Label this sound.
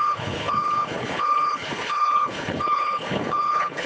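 motion alarm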